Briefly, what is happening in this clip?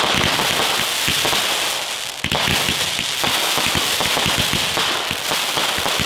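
A rack of Magnus 5-ball Roman candles firing together, shot after shot, with dense crackling from the crackle comets. The crackling swells with each volley and fades between them.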